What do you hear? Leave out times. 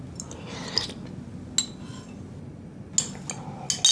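A metal fork clinking against a plate during a meal.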